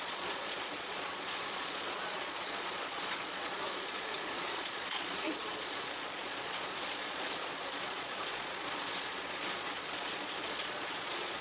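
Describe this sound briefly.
A small-vial washing and drying machine running: a steady hiss of moving air with steady high-pitched whines, and a few faint clicks as the glass vials move along the conveyor.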